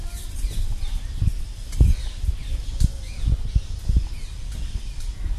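Small birds chirping faintly in an aviary, over irregular low thumps of footsteps on wooden boards.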